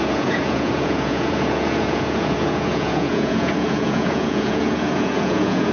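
Caterpillar 320D2 excavator's diesel engine running steadily at working speed, with a few faint clicks and knocks over it.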